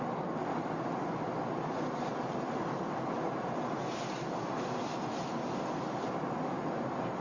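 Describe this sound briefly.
Steady cabin noise of a Boeing 767-400ER in cruise at about 34,000 ft: an even, unbroken rush of engine and airflow noise that holds the same level throughout.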